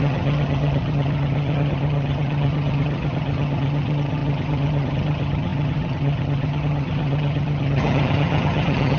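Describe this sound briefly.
Fishing boat's engine running steadily under way, a constant low drone.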